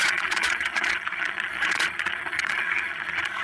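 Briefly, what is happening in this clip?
Mountain bike ridden over a rough trail: a continuous rumbling drone with constant rattling and sharp knocks as the bike and camera are jolted over bumps.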